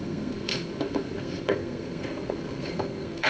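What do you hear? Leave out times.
A few light clicks of small parts and tools being handled on a wooden workbench.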